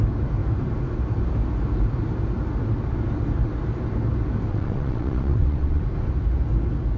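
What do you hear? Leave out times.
Steady low rumble of road and tyre noise inside a car's cabin while driving on a highway.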